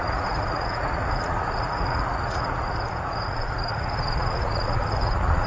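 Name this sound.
ambient noise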